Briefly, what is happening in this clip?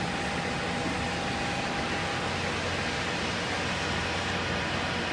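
Holztek TECTRA 328 CNC panel saw and its dust extraction running with a steady machine noise, a faint steady whine and a low hum.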